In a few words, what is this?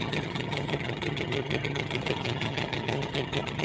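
boat engine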